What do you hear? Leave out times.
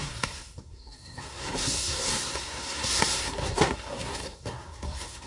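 Rustling of craft items and their packaging being handled, with light knocks and clicks.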